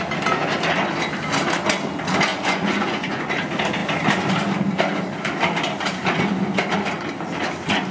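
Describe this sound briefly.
Caterpillar 320D GC hydraulic excavator at work: its diesel engine runs steadily under the hydraulics while the steel bucket digs and spreads loose earth.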